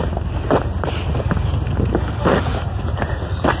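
Footsteps on an asphalt trail: a handful of uneven, soft steps.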